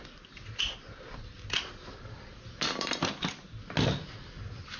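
Hoof-trimming tools working on a cow's hoof: scattered sharp snips and knocks, a quick run of clicks about three seconds in and the loudest knock about four seconds in.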